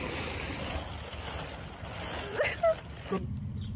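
A steady outdoor rushing noise, with a short burst of a voice about two and a half seconds in. The noise drops off suddenly to a quieter, lower hum near the end.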